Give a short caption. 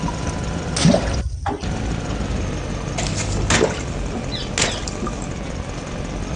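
Water balloons bursting under vehicle tyres: a series of about seven sharp pops, some with a splash of water, over the low hum of an idling engine.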